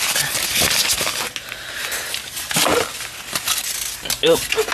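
Objects being rummaged through and moved by hand among workshop clutter: scattered light knocks and rustles, with sharper knocks about three seconds in and again near five seconds.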